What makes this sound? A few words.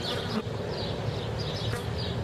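rooster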